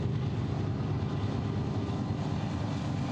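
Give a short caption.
Diesel freight train passing close by.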